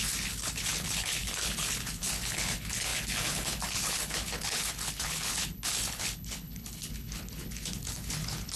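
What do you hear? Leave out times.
Clear plastic packaging crinkling as it is handled and pulled open: the cellophane bag holding a diamond painting kit's small bags of drills being unwrapped.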